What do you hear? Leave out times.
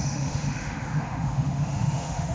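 The twin General Electric F404 turbofans of an F/A-18 Hornet run at ground idle.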